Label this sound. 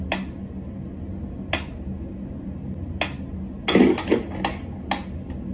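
metronome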